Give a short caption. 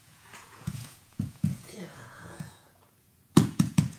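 Grapplers' bodies shifting and thudding on foam training mats.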